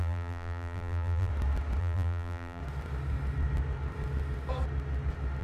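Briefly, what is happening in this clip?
Forklift engine idling, a steady low rumble.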